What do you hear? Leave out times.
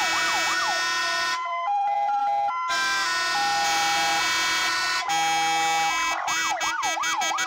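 Sirens of two fire engines sounding together, switching between fast up-and-down yelping sweeps and bursts of steady horn tones.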